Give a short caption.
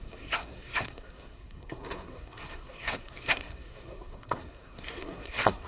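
Small waves slapping and splashing against a boat's hull, a string of short irregular slaps over a low wind rumble.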